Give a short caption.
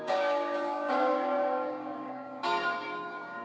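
Ring of five hand-rung church bronze bells in B-flat, cast by Felice Bizzozero of Varese in 1859, swinging full circle on their wheels in a full peal.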